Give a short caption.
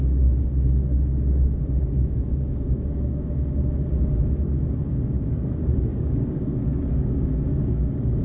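Cabin noise of a Suzuki Karimun Kotak on the move: a steady low rumble of engine and road.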